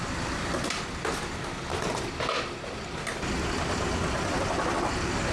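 Skateboard wheels rolling on paved sidewalk with a steady rumble, broken by several sharp, irregular clacks of the board.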